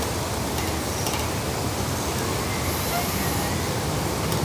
Diegem, Machelen, Belgium - Creaky fence and tree duet
Outside an abandoned factory, walking on the street, I heard a creaking sound. The sound was being produced in a place where a steel fence and a young tree have become tangled together. When the wind passes through, the tree and the fence rub against each other and the friction produces a particular sound. Close by, there is a railway track; a train enters the recording at some point and you can hear its horn. Also, the derelict factory which is near to the creaky tree is visited very regularly by folks who want to dump old stuff; you can hear their cars passing close by, and quite fast too. Finally, the abandoned factory is itself very creaky and sonorous, and so the sounds of it rattling in the wind are also present here. To make this recording, I strapped the EDIROL R-09 very close to the place where the creaking sound was happening, using cable ties. I then left it there for a while to document the sonic situation.
Vlaams-Brabant, Vlaams Gewest, België - Belgique - Belgien